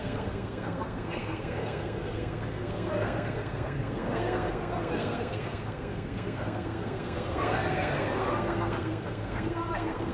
Sound effects > Human sounds and actions
20250326 MercatSantAndreu2 Humans Commerce Quiet Nice
Quiet, Nice, Humans, Commerce